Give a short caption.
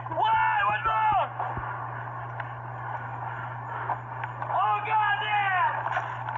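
Voices yelling in alarm in three bursts.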